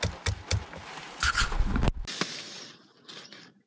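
A quick series of plastic clicks and knocks as the headlight switch on the Citroën C3's indicator stalk is handled and turned, the loudest click coming about two seconds in.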